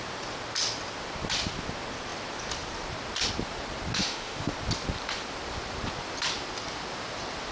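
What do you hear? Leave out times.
Sharp slaps and clacks of a drill rifle striking the hands as it is worked through exhibition drill moves, coming at irregular intervals.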